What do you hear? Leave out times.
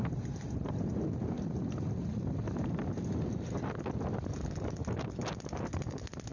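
Small motorcycle engine running, with wind buffeting the microphone.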